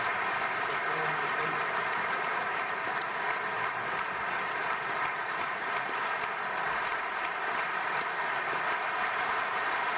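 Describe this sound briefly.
Large audience applauding steadily without a break.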